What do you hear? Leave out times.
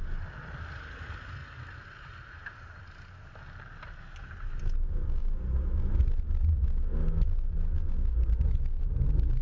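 2014 Jeep Cherokee driving off-road over dirt and rock, its engine and tyres heard through a camera mounted on the outside of the vehicle, with a heavy low rumble.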